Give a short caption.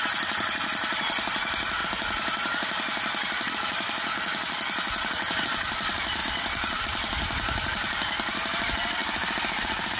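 Homemade scale-model 4x4 tractor running: a steady, fast engine-like chugging with a rapid even pulse as it works through loose sand.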